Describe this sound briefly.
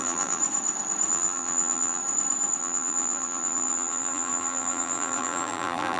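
Metal engine lathe running, with a steady mechanical hum and a quick pulsing throb.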